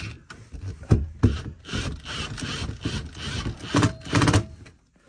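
Cordless power driver running in short bursts as it drives screws through a recliner sofa's metal frame into light-duty wood flooring, with a few sharp clacks in between.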